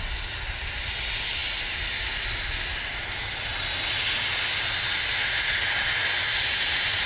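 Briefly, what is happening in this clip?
The four Honeywell LF507 turbofan engines of an Avro RJ100 running as the jet moves past on the runway. It is a high whine of several steady tones over a rumble.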